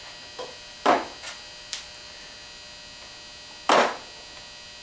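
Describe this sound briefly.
Screwdriver working at a screw in a brass rifle buttplate: a handful of short clicks and knocks.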